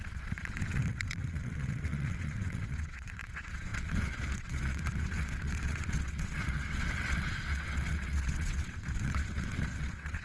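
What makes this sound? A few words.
wind noise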